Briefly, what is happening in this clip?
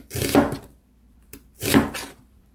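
Chef's knife slicing a half onion into strips on a plastic cutting board.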